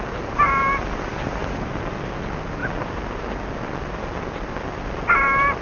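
Two short animal calls about four and a half seconds apart, each a brief cry held at one pitch, over a steady hiss.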